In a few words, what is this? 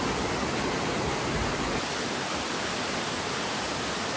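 waterfall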